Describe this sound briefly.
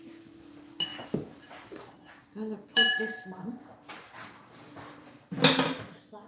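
Fork whisking egg in a ceramic bowl: fast clinking strokes of metal against the bowl, which rings after each hit.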